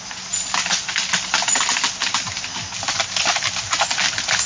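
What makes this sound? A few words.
digging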